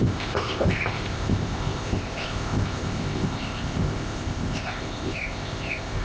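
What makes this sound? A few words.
marching beat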